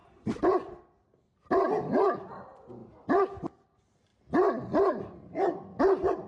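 A Great Dane barking in quick bursts of two or three barks with short pauses between, about a dozen barks in all. Each bark is pitched and arches up and down, the howling type of bark the breed is known for.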